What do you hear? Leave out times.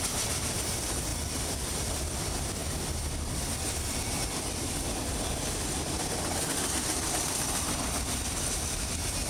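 A freight train of autorack cars rolling past close by: steady rumble of steel wheels on the rails.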